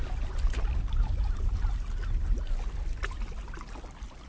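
Small waves lapping and splashing against a kayak hull at water level, with a steady low rumble underneath; the splashing dies down near the end.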